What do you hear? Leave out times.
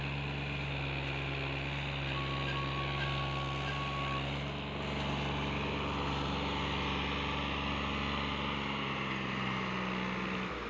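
New Holland tractor's diesel engine running steadily under load, hauling a loaded sugarcane trolley.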